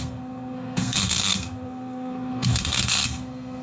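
Arc welding a sheet-metal patch panel into a rusted truck cab floor: two short crackling bursts of about half a second each, about a second and a half apart, in the tack-and-stitch way used on thin sheet.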